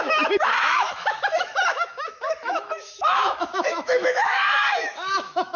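A man laughing in rapid short bursts and screaming, with a long loud yell from about three seconds in.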